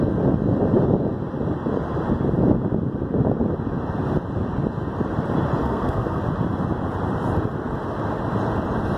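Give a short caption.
Freight train of tank cars and a covered hopper rolling past close by: a steady rumble and rush of steel wheels on rail.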